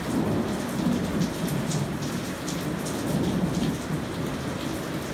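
Heavy rain mixed with small hail coming down hard, a dense steady hiss of drops on surfaces with scattered sharp ticks of hailstones.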